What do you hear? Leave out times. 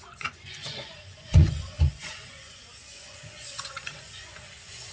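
Water poured from a bottle over ice cubes in a glass.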